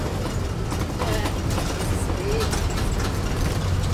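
A vehicle's engine running with a steady low hum, heard from inside the cabin.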